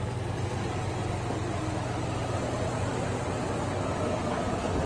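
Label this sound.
truck engine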